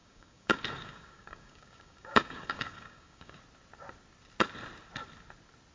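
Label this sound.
fireworks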